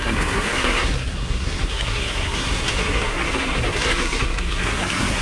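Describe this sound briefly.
Wind rushing over the microphone of a mountain bike descending fast, with its tyres rolling over a dirt trail: a loud, steady rush.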